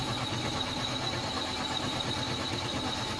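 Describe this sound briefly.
Metal lathe chuck being tightened with its key: a few sharp metallic clicks and knocks.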